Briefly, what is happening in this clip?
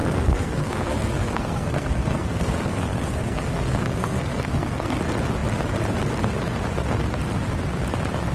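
Heavy rain from a typhoon falling steadily, a dense unbroken hiss of drops hitting the ground.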